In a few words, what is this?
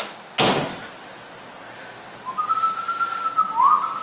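whistling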